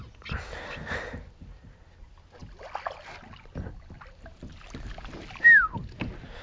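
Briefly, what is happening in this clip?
Irregular splashing and small knocks from a kayak on the water.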